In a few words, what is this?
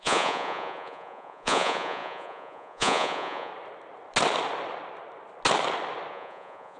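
pistol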